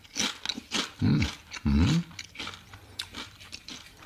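Crunching and chewing Doritos tortilla chips in the mouth: a run of sharp crackling crunches, then two short, loud hums about a second and a half and one and a half seconds in, with faint chewing after.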